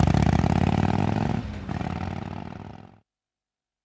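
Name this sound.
engine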